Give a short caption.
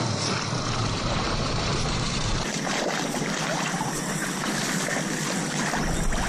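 Light sloshing and pattering in shallow flooded pond water as someone wades and rice and millet seed is broadcast onto the surface.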